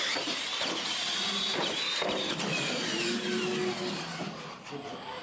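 Two electric radio-controlled monster trucks launching off the start line and racing. Their motors and gears give a loud whine that slides down in pitch as they run out, with a few knocks, and the sound fades toward the end.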